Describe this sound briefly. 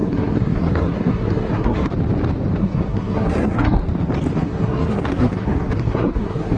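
MV-22B Osprey tiltrotor hovering.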